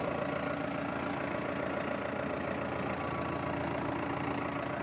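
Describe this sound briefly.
John Deere 6420S tractor's four-cylinder diesel engine idling steadily, with no change in speed.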